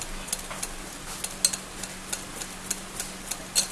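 Wire whisk beating thick cake batter in a glass bowl, its wires ticking against the glass in sharp clicks about four times a second.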